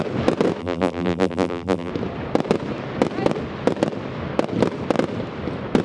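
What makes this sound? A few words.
fireworks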